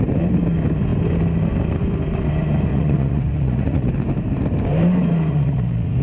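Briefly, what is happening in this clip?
Aston Martin DBR2 recreation's engine pulling along the road in an open cockpit, heavy with wind and road rush.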